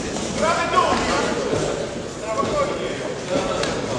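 Voices shouting in a large sports hall during an amateur boxing bout, with a few dull thuds from the boxers' feet and gloves in the ring.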